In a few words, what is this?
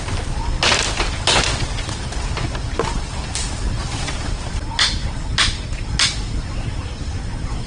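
knife on bamboo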